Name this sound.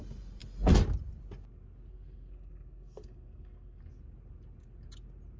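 car door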